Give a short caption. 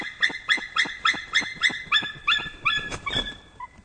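White-tailed eagle calling.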